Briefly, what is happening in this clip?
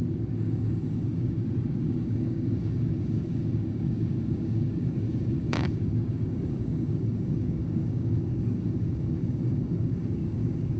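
Steady low rumble of a jet airliner's cabin in flight, the drone of its turbofan engines and airflow heard from inside.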